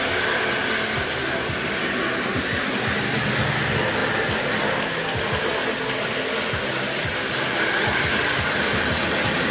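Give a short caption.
Hornby Smokey Joe 00-gauge model steam locomotive running along the track: a steady electric-motor whir with the wheels rattling and clicking on the rails, pulling crane wagons.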